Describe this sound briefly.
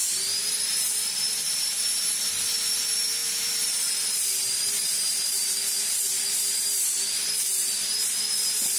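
A machine runs steadily, giving a loud, even hiss with a faint hum that wavers slightly in pitch.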